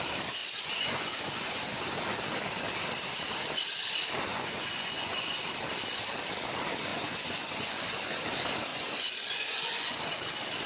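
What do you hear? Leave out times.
Electric angle grinder whining steadily as its disc grinds into a block of andesite stone, hollowing out the bowl of a stone mortar, with a rough grinding hiss.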